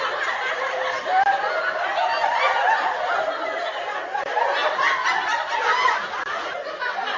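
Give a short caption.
A group of people laughing together, many voices overlapping without a break, starting just after a sudden cut.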